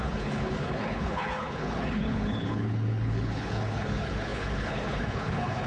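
Crowded street at night: people talking and a car moving along the road, with a brief horn toot about one and a half seconds in.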